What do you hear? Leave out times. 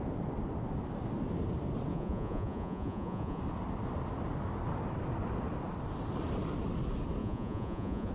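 Surf breaking and washing up a sandy beach, with wind rushing over the microphone: a steady rushing noise that swells and eases with the waves.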